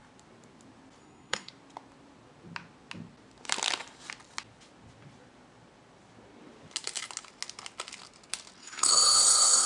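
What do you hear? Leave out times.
Thin plastic candy-kit bags crinkling and tearing as they are handled and opened, in irregular bursts.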